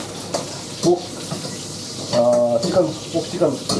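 A person talking in short phrases over a steady hiss.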